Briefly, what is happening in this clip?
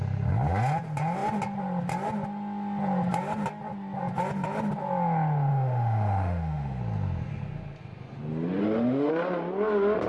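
Car engines revved hard through their exhausts, the pitch sweeping up and falling back again and again. First comes a hatchback with a single centre exhaust.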